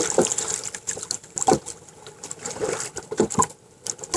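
Water lapping and trickling against the hull of a small outrigger boat, with about four soft knocks spaced roughly a second apart.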